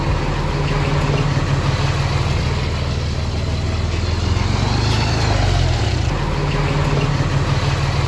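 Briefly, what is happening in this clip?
Komatsu D31 bulldozer's diesel engine running under load as it pushes soil.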